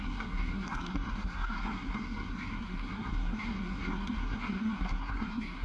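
A motor vehicle's engine running steadily while driving over a rough dirt road, with scattered short knocks and rattles.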